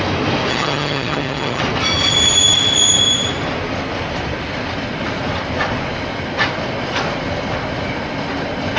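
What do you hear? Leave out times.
KiwiRail freight train passing.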